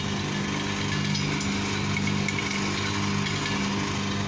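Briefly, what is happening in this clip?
Small electric screw oil press running with a steady, even motor-and-gear hum.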